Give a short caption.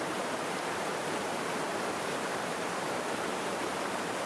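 Small waterfall on a mountain stream pouring into a pool: a steady, unbroken rush of water.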